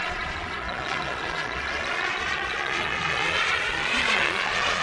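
Radio-controlled model airplane flying overhead, its engine and propeller giving a steady buzzing drone. About five seconds in the pitch rises and the sound grows louder.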